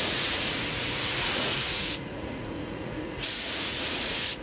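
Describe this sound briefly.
Air spray gun hissing steadily as it sprays clear coat onto a motorcycle fairing, with about five short breaks where the trigger is let go. A steady hum runs underneath.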